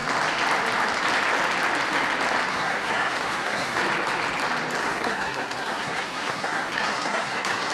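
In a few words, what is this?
applause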